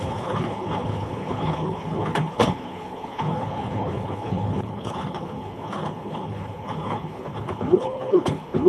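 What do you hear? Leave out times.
Lex optical lens edger running the measuring stage of its cycle, checking whether the clamped lens is big enough to be cut.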